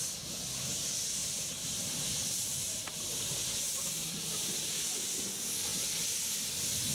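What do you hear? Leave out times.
Steady hiss of steam from a Blanc-Misseron 020+020 Mallet metre-gauge steam tank locomotive standing with steam up.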